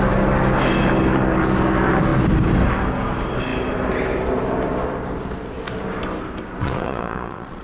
mettmann, düsseldorfer str, hubschrauberüberflug
frau mit hund, hubschrauberüberflug, sonnentag mittags
- soundmap nrw
project: social ambiences/ listen to the people - in & outdoor nearfield recordings